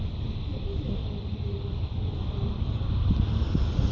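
Low wind rumble on the microphone outdoors, with a few faint handling clicks near the end.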